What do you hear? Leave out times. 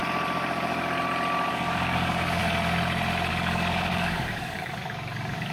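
Diesel engine of a Kioti CK4010 HST compact tractor running while the tractor is driven, its note shifting as the engine speed changes.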